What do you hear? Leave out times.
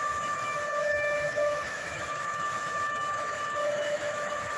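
Underground mine machinery running: a steady whine with several pitched tones that fade in and out, over a constant hiss.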